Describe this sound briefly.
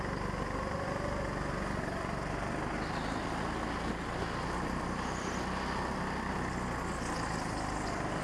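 Go-kart engine running continuously under throttle from on board, its pitch drifting slightly up and down through the corners, with a few brief high-pitched squeals.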